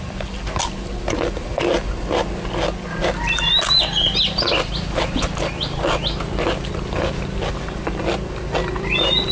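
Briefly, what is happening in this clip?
Close-up biting, crunching and chewing of food, including crisp raw greens such as watercress, in many short crunches.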